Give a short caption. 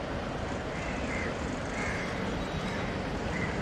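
Steady outdoor road-traffic noise.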